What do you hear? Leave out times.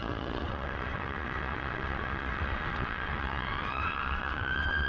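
Emergency vehicle siren wailing over the low rumble of city traffic.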